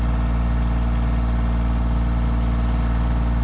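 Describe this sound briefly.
Engine idling steadily throughout.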